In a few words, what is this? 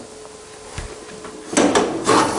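calibration fixture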